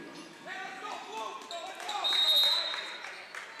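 Crowd voices and chatter in a gymnasium during a stoppage of play, with a short, high, steady tone a little past the middle that is the loudest sound.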